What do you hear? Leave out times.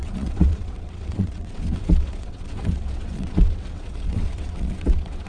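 Heavy thunderstorm rain.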